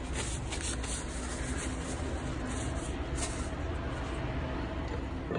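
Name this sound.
background noise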